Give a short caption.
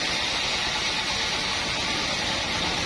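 Homemade band sawmill running steadily, its band-saw blade cutting lengthwise through a log.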